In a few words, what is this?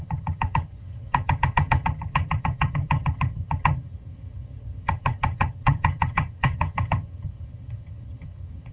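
keyboard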